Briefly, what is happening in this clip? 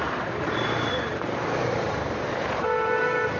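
Steady street traffic noise.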